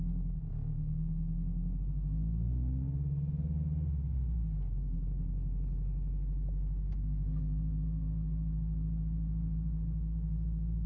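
Car engine and road noise heard from inside the cabin while driving, a steady low drone whose pitch rises about two and a half seconds in as the car speeds up.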